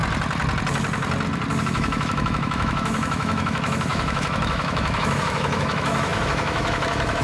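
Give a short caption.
Single-cylinder diesel engine of a Kubota walking tractor running steadily with a rapid chugging beat as it pulls a plough through the soil.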